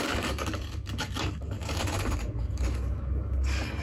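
Wrapping paper being torn off a gift box and crinkled in the hands: a burst of tearing at the start, then fainter scattered crackles.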